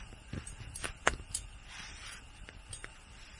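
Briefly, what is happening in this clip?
Small wood campfire crackling, with scattered sharp pops, and light metallic clinks from a wire grill rack being handled over the fire.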